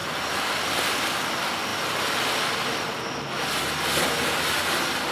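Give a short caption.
Ground fireworks fountains spraying sparks with a steady rushing hiss.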